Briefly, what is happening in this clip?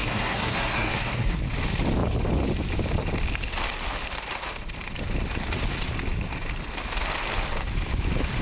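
Wind buffeting a handheld camera's microphone while skiing downhill, with the hiss and scrape of skis on packed snow swelling and fading repeatedly.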